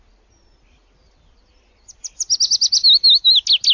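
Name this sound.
bird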